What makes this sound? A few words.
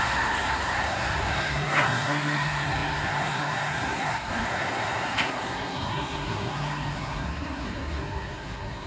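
machine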